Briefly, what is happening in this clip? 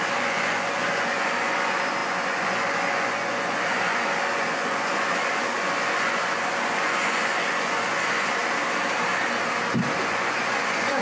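Vacuum cleaner running steadily, a rush of air with a constant hum.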